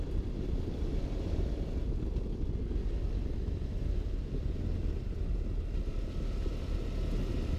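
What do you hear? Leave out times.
BMW F650 GS Twin's parallel-twin engine running under way, its pitch rising and falling several times with throttle and gear changes, over a steady low rumble.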